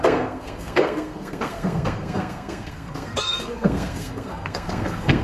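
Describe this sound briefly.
A bricklayer's trowel scraping and knocking in a tub of mortar.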